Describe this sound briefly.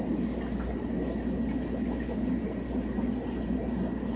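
Steady bubbling and trickling of water in a running aquarium, with a low hum underneath.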